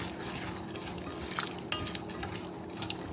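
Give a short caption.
Pot of red adzuki beans simmering, boiled soft for red bean paste: faint, steady bubbling with small pops.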